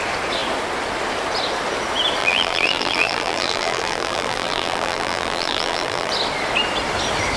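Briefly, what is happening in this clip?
Steady rush of river water running over shallow riffles, with songbirds singing in short bursts of quick high chirps several times over it.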